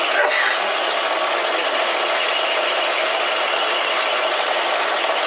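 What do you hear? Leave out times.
A few light clicks.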